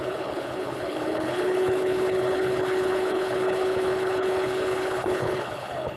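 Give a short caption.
Cordless drill running, boring a hole through a wooden birdhouse roof.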